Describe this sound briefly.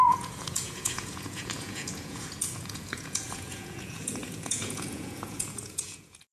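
Kittens eating wet cat food from a plastic bowl: quiet wet chewing and licking with many small sharp clicks.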